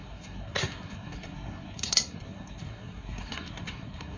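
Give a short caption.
Small plastic Lego bricks clicking and tapping irregularly as they are handled and pressed together.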